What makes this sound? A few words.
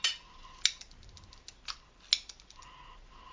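hand tools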